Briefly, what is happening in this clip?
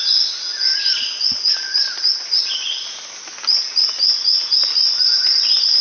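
Tropical rainforest insects calling: a steady high buzz with repeated pulsed chirping trills.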